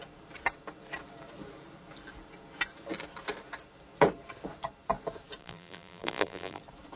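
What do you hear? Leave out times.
Irregular knocks, clunks and clicks of a windlass and its wooden mounting pad being handled and fitted over mounting studs by hand.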